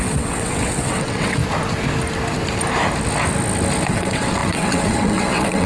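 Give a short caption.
A dressage horse's hoofbeats on the arena footing, faint, irregular clicks of hooves.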